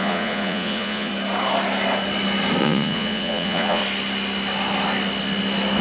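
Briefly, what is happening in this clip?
Pressure washer running with a steady hum, its water jet hissing against paving stones.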